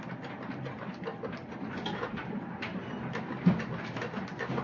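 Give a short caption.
Underground chain conveyor running: dense, irregular metallic clanking and rattling.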